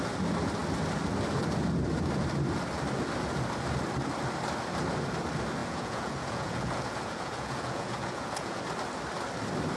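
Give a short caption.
Steady rain falling through a thunderstorm, with low rumbles of thunder.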